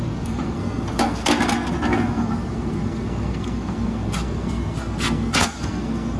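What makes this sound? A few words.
cordless driver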